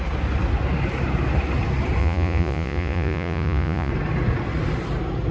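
Road traffic: a car passing by, a steady low rumble of engine and tyres that swells just after the start and holds.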